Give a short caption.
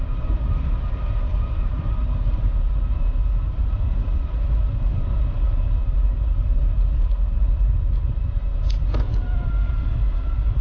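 Wind rumbling on the microphone of a camera riding on a moving bicycle.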